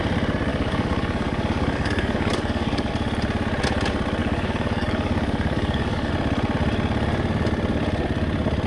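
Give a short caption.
KTM 350 XCF-W's single-cylinder four-stroke engine with a full Akrapovic exhaust, ridden hard along a dirt trail, revving up and down as the rider works the throttle.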